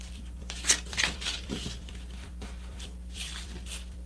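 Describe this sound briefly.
A sheet of printer paper crackling and rustling in short bursts as a paper airplane's wing is folded over and its crease pressed flat by hand.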